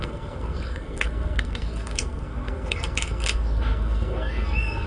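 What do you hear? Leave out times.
Fried prawn shell crackling and snapping as it is pulled apart by hand.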